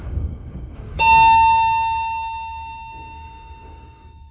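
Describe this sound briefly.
Montgomery hydraulic elevator car descending with a steady low hum and faint clicks.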